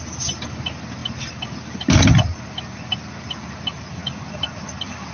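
Inside a car's cabin: a steady low engine hum with light, evenly spaced ticking about two or three times a second, and one loud short thump a little over one and a half seconds in.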